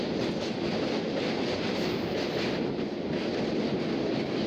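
Train rolling across a steel truss rail bridge: a loud, steady rumble of wheels on the bridge with a fast, even clatter of wheel beats.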